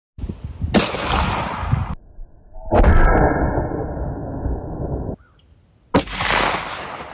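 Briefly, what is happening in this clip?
Five .22 WMR pistol shots from a Walther WMP, fired one at a time into a ballistic gel block. Each is a sharp crack that trails off briefly.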